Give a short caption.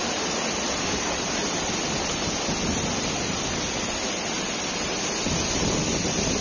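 Waterfall and the cascading mountain stream below it rushing over rocks: a steady, loud wash of falling water.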